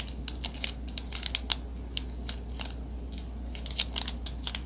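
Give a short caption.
Fingers peeling open the tiny crinkly wrapper of a miniature toy chocolate bar.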